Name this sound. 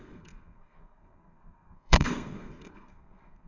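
revolver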